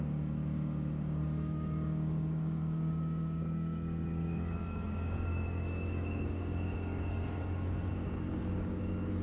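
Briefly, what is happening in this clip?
Procharger-supercharged 572 big-block V8 in a single-engine V-bottom speedboat running hard as the boat accelerates from about 37 to 100 mph.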